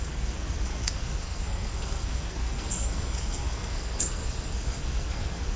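A few faint, scattered clicks and ticks from a pileated woodpecker's bill pecking at suet pellets through a metal-mesh feeder, over a low steady hum.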